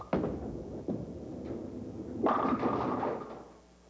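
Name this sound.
bowling ball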